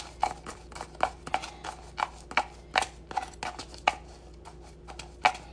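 A metal utensil jabbing and scraping inside a plastic seasoning shaker to break up seasoning that has clumped: a run of irregular sharp clicks and taps, about three to four a second, thinning out a little past the middle with one strong tap near the end.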